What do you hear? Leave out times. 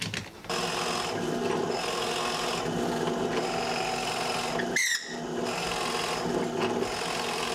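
Hand tools clattering on a wooden bench and a screwdriver driving screws to fix a metal lathe faceplate onto a maple and zebrawood blank, heard as irregular clicks and knocks.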